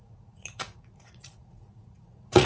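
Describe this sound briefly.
Handling noise.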